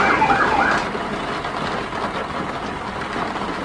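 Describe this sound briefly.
A passing emergency vehicle's siren warbles rapidly up and down.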